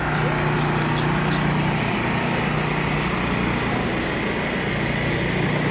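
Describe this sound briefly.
An engine running steadily, a low hum that swells and dips, over general street noise.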